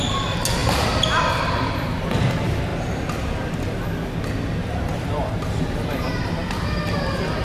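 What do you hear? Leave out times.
Badminton rally on a hardwood gym floor.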